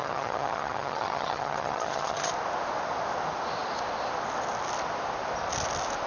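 Steady outdoor background hiss with no clear single source, broken by a few brief crackles about one and a half, four and a half and five and a half seconds in.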